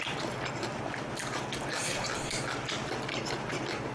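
A mouthful of instant ramen noodles chewed close to a microphone: irregular wet clicks and smacks from the mouth.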